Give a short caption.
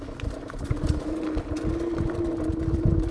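500 W, 48 V electric scooter motor whining at a steady pitch in stretches under power, over a low rumble and knocks from riding a bumpy dirt track.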